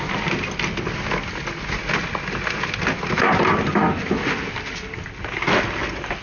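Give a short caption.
Charcoal lumps tipped from a bag into a burning barbecue, clattering and rattling onto the grate and fire.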